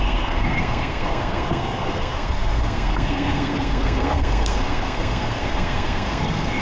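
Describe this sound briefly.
Low, steady rumble of street traffic outside a building.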